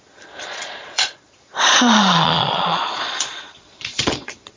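A woman's long breathy sigh about two seconds in, her voice falling in pitch as it fades. Faint breath noise comes before it and a few small sharp clicks follow.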